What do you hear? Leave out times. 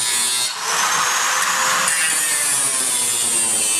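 A small handheld power tool cutting into a metal can: a high steady whine whose pitch sags and recovers as the tool bites into the metal, broken by several short dips.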